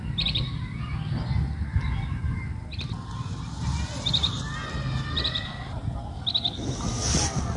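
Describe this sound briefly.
Birds chirping in short, repeated calls over a low rumble of handling noise.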